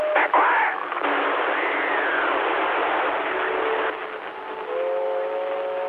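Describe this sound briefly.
Stryker CB radio's speaker giving steady band hiss with several steady whistling tones at different pitches coming and going, heterodynes from carriers on the channel.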